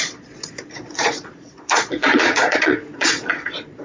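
Hands working jig-tying materials at a tying vise: a string of short rustles, scrapes and light clicks, busiest in the second half.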